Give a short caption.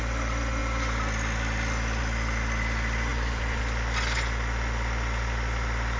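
A John Deere sub-compact tractor's diesel engine running steadily while it works, carrying a log on its front-loader pallet forks.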